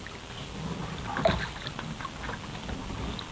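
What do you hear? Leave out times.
Small boat at sea.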